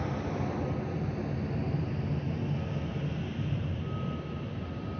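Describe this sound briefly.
Twin-engine jet airliner climbing after takeoff, its engines a steady low rumble that slowly fades as it moves away.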